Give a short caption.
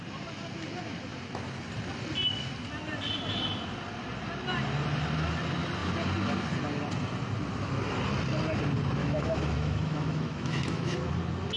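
A car driving past on the street.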